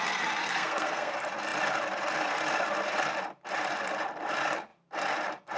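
Battery-powered clear plastic model four-cylinder engine running, its small electric motor driving the pistons and gears with a steady mechanical whir. From about three and a half seconds in it cuts out and restarts three times, which the owner takes for dying batteries.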